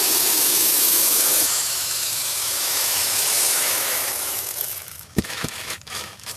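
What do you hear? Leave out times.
Dried popcorn kernels pouring from a woven basket onto a large metal plate.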